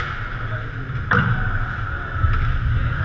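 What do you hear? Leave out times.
Ice hockey play in a large arena.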